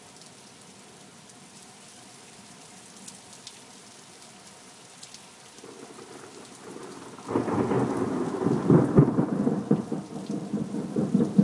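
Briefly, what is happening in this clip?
Steady rain falling, with faint low rumbles of distant thunder.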